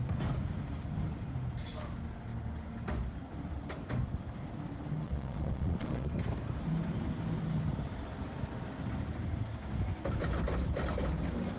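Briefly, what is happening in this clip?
CNG engine of an Autocar WXLL McNeilus front-loader garbage truck running low as the truck pulls up to the carts.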